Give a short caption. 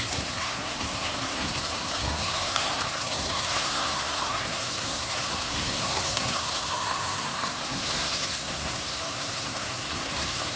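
Chicken pieces sizzling steadily as they brown in oil in a metal pot, with a fork scraping and turning them. A single sharp click stands out late on.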